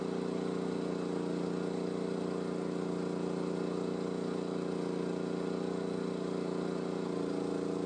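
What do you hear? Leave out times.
Portable generator engines running steadily in economy mode.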